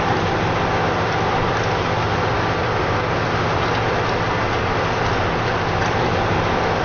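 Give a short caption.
Case IH Quadtrac 540's Cummins six-cylinder diesel engine running steadily under heavy load, pulling a subsoiler and disc harrow through the soil.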